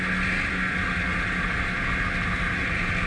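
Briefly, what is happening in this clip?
Snowmobile engine running steadily while the sled travels along a trail.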